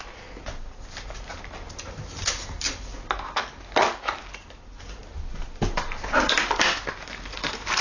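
Small clear plastic packet crinkling and crackling as it is handled and opened to get at clip-on earrings, in scattered bursts that grow denser and louder about two-thirds of the way in.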